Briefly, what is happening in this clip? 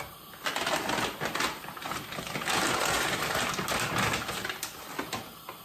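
Kitchen clatter while cooking: a few single clicks.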